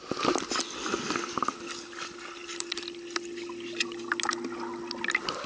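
A splash in the pool water, followed by the muffled sound heard with the camera under water: scattered bubbly clicks, and a steady hum from about a second in until near the end.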